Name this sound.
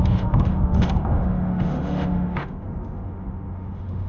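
fish splashing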